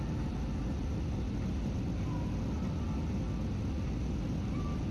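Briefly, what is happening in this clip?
Steady rumble of an airliner's cabin noise, heard from inside at a window seat, as the jet comes in on final approach and reaches the runway, with a faint steady tone riding above it.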